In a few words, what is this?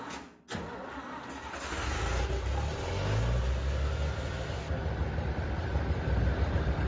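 tractor engine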